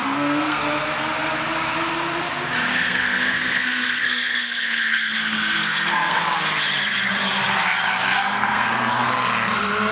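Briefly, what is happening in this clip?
Rear-wheel-drive Daihatsu Opti kei car drifting: its small engine revs up and down through the corners while the tyres squeal as they slide.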